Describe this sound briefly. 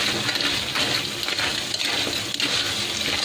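Blue swimming crabs sizzling as they fry in hot melted margarine and garlic in a metal wok, with a steady hiss. A metal spoon scrapes and clinks against the wok as they are stirred, with a few sharper knocks.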